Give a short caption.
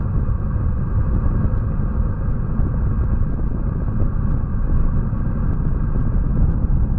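Steady low rumble of wind buffeting a bike-mounted camera's microphone, mixed with tyre and road noise as the bicycle rides along a paved mountain road.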